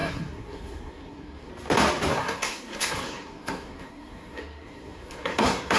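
Several sharp knocks and clunks from a welding helmet and gear being handled over a thin sheet-steel box: a strong knock about two seconds in, a few lighter ones after it, and a quick pair near the end.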